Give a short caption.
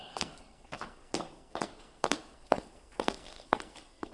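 A man's footsteps walking across a hard floor, a steady run of short footfalls.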